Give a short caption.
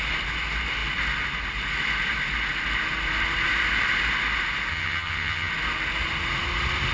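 Wind rushing over the microphone of a camera mounted on a moving motorcycle, with the motorcycle's engine running underneath, its pitch rising and falling gently.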